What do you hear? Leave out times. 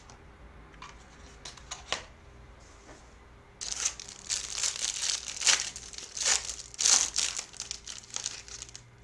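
Clear plastic shrink wrap and trading-card pack wrappers crinkling and being torn open by hand, in irregular bursts.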